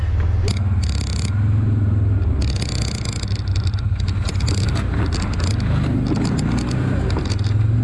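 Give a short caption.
Side-by-side UTV engine running steadily at low speed while driving through tall grass.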